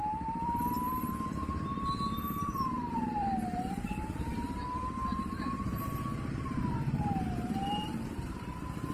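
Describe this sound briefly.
Emergency-vehicle siren in a wail pattern.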